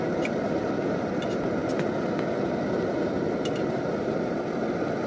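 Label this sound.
spoon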